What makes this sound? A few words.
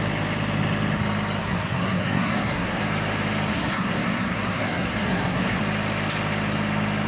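tractor engine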